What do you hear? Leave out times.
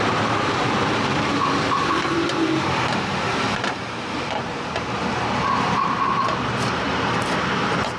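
Steady roadside traffic noise, with a wooden spatula scraping and knocking on small metal crepe pans now and then.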